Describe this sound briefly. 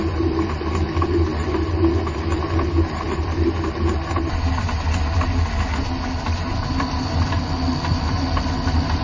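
Mini lathe running steadily with the chuck spinning while a tool turns a small steel shaft.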